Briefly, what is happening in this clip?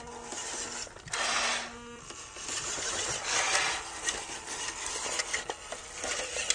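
WPL B-1 1:16 RC military truck driving over dry leaves, twigs, pine needles and gravel: the tyres crunch and the plastic body and chassis rattle, with repeated louder bursts of crunching as it climbs over the rough ground.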